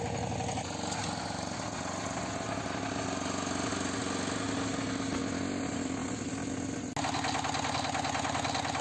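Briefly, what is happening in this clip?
Kirloskar MegaT 15 power tiller's single-cylinder diesel engine running steadily.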